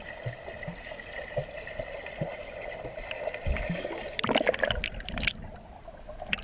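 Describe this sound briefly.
Swimming-pool water heard from below the surface through a submerged camera: muffled, steady gurgling and bubbling.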